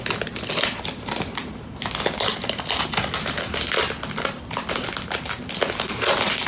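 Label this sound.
foil wrapper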